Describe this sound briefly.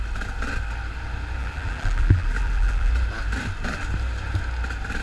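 KTM dirt bike engine revving up and down with the throttle while ridden along a trail, with wind rumbling on the helmet-camera microphone.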